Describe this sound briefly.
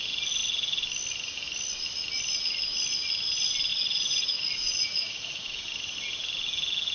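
Night chorus of high-pitched calls.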